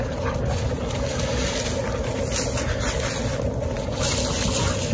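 Two dogs play-wrestling on dry leaf litter, their paws scuffling and rustling the leaves in short bursts over a steady low rumble.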